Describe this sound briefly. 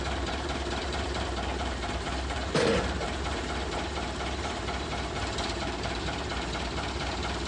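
Backhoe loader's engine running steadily while its forks handle a log.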